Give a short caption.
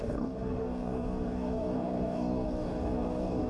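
Dirt bike engine running at steady revs, close to the rider's helmet camera while riding.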